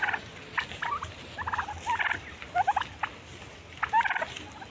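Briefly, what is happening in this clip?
Domestic turkeys calling: many short calls scattered throughout, a few at a time.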